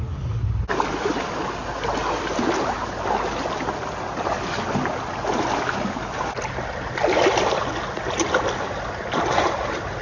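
A person wading through a shallow creek: water splashing and sloshing around the legs over the rushing of the stream, starting suddenly about a second in, with several louder splashes near the end.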